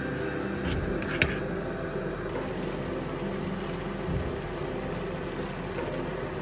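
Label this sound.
spatula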